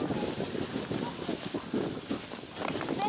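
Two dogs running over snow while towing a bike: irregular crunching and rustling of paws and tyres in the snow.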